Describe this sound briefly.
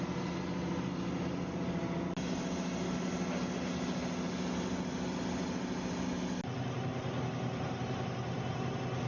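John Deere 9870 STS combine's diesel engine running steadily.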